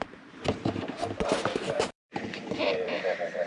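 Scattered light clicks and knocks of things being handled, cut off by a brief dropout about halfway, followed by a low voice.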